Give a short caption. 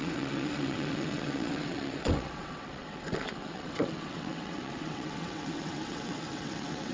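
Police car's engine idling steadily.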